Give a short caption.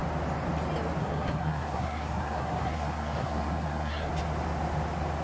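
Steady airliner cabin noise: a constant hum with a low drone from the engines and airflow.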